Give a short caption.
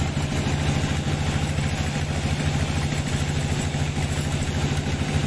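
Sawmill band saw running and cutting lengthwise through a log.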